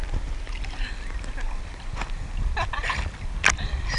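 Sea water sloshing and splashing against a camera at the waterline as it rises out of the water, over a low steady rumble, with one sharp splash shortly before the end.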